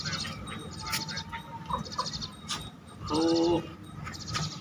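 A goat bleats once, a short pitched call about three seconds in, while a bird gives rapid high trills a few times.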